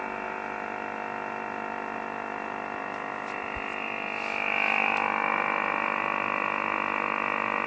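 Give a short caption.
Receiver audio from a Yaesu FT-1000MP Mark-V Field HF transceiver in USB on 21.076 MHz, carrying strong interference (QRM).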